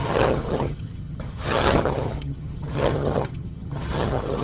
Recorded with a pair of DPA 4060s and a Marantz PMD661